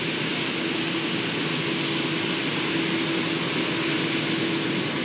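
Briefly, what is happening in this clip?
Twin jet engines of an Allegiant Airbus A320-family airliner running steadily at taxi power: an even rush with a steady low hum.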